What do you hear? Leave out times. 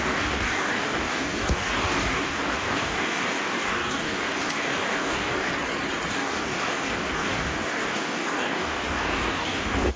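Heavy rain pouring steadily, a dense even hiss of rain on surfaces.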